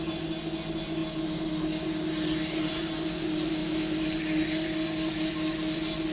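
Electric potter's wheels spinning while clay is thrown, giving a steady motor hum with a fixed whine.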